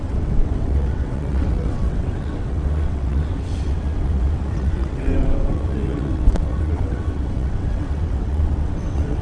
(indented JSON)
{
  "title": "Craighead Avenue Park, Glasgow, Glasgow City, UK - MONS by night",
  "date": "2014-09-07 01:30:00",
  "description": "Sur les hauteur de Mons (BE) entre Sainte Waudru et le beffro, vers 1h du matin, psté sur un bac public.",
  "latitude": "55.88",
  "longitude": "-4.19",
  "altitude": "73",
  "timezone": "Europe/London"
}